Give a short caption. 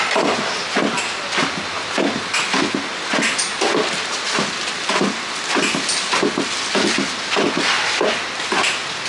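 Kitchen work.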